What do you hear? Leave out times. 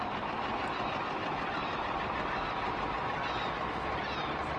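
Steady din of city traffic and construction machinery.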